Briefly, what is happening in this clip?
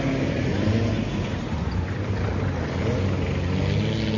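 Engines of several vintage open-top jeeps revving up and down one after another while driving through a shallow river crossing, with water splashing around the wheels.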